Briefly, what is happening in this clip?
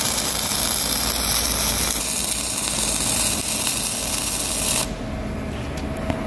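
MIG welding arc on a steel bail-arm joint, run on solid wire under 80/20 argon–CO2 shielding gas.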